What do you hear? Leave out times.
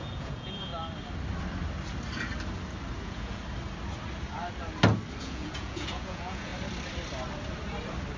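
Steady low rumble of a gas wok burner and the street around it.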